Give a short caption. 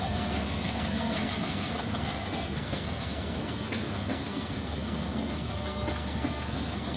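Coaches of the 12224 Ernakulam–Mumbai Duronto Express rolling past as the train departs, wheels clacking over the rail joints over a steady low rumble.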